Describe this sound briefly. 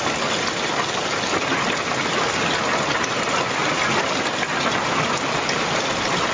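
Very heavy rain, with runoff pouring in streams off the edges of clay-tiled roofs and splashing below; a dense, steady rush of water.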